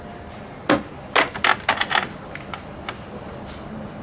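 Plastic desk telephone handset lifted from its cradle: a sharp clack about a second in, then a quick run of clicks and clatters as it is handled, with a few faint ticks after.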